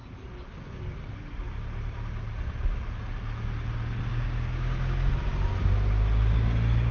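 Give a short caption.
A car driving past close by.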